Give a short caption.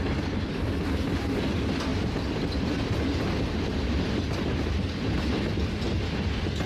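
Freight train of covered hopper wagons rolling steadily past at close range: a continuous rumble of wheels on rail with a rapid clickety-clack of the wagons' wheelsets over the rail joints.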